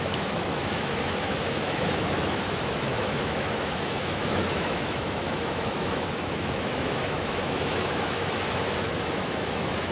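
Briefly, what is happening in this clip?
Steady wash of wind and water at the shoreline, with wind rushing on the microphone.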